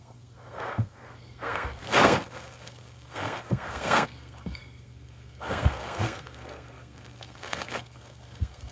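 A young dog chewing and mouthing a rubber ball, heard as irregular short rustling, slobbery bursts with a few soft low thumps.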